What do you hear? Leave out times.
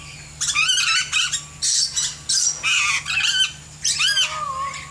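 Lories (captive parrots) screeching.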